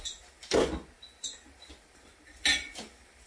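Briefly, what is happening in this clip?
Light clicks and knocks of bottles and containers being handled.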